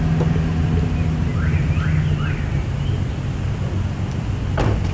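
Car engine idling with a steady low hum, then a car door shutting with a single sharp bang near the end.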